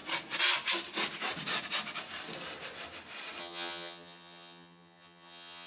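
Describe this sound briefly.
Pizza peel scraping across the floor of a wood-fired oven as the pizza is turned.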